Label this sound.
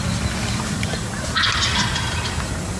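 rattle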